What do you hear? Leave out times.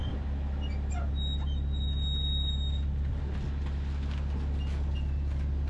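A shrimp trawler's diesel engine running steadily with a deep, even drone while under way with its trawl nets out, with wind and water noise over the open deck.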